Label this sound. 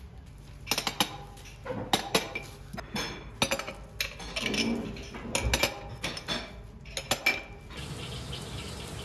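tableware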